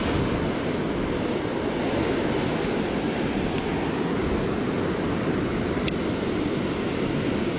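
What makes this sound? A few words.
river water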